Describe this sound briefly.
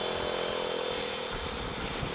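Honda Vario 110 scooter's single-cylinder engine running while riding in traffic.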